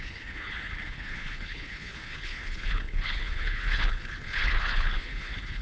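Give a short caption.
Skis carving and scraping over groomed snow, a hiss that swells with each turn.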